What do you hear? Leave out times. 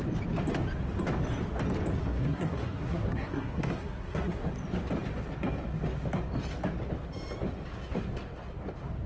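Wooden passenger coaches of a steam train rolling past at low speed.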